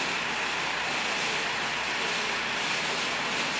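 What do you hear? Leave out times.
Smoke arrestor's blower running with a steady, loud rushing noise that holds even throughout.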